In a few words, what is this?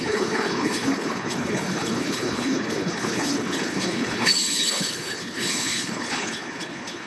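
train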